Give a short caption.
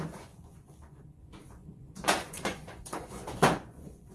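Irregular handling noises: a scatter of knocks, clicks and rustles as things are moved about.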